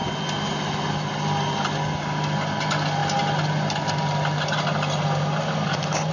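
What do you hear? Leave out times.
Tractor diesel engine running steadily under load as it pulls a tine cultivator through dry, crusted soil, with wind and rumble noise.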